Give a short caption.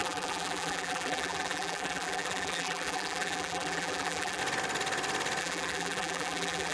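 Steady mechanical whirring of an 8mm film projector running, with a constant hum.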